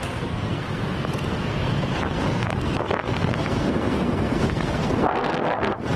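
Wind buffeting a helmet-mounted camera's microphone while riding, a steady rumbling roar with small gusty dips.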